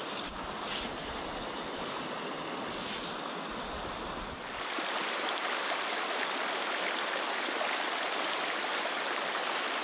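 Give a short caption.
Wind gusting on the microphone over water lapping at a lake shore.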